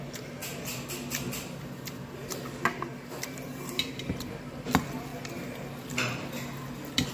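Metal chopsticks clicking against a stainless steel bowl and ceramic plate while eating, with two sharper clinks about two and a half and four and a half seconds in, over a steady low hum.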